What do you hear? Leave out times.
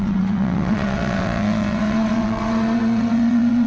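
Citroen Saxo race car's 1.4-litre four-cylinder engine heard from inside the stripped cabin, running loud under racing load, its pitch climbing and dropping again and again.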